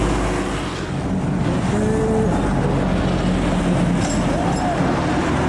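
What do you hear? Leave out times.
Highway traffic passing close by: heavy trucks, a bus and motorcycles with their engines running.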